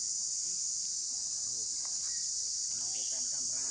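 Steady, high-pitched drone of an insect chorus, running unbroken and even in level.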